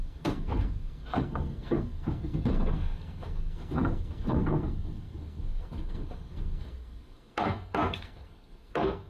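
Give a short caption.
Wooden boards knocking and shifting against a timber frame.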